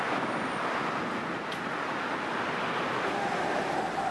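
Steady road traffic noise, a continuous wash of passing vehicles, with a faint steady tone joining near the end.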